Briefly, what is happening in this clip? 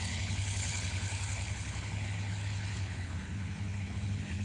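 Diesel freight locomotive's engine running with a steady low drone as the train pulls away, slowly fading as it recedes.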